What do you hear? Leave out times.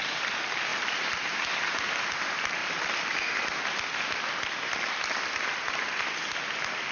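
Audience applauding steadily, a dense, even patter of many hands clapping.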